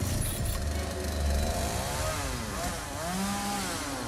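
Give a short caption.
Chainsaw engine running and revved up and down several times, its pitch rising and falling in repeated swoops.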